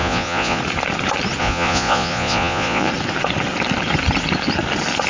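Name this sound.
cooking fire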